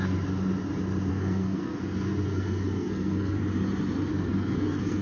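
Kubota DC60 rice combine harvester's diesel engine running steadily as the machine cuts and threshes standing rice, a constant low drone.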